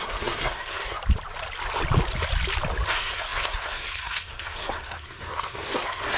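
Water splashing and lapping around a fishing kayak, with a few short low thumps.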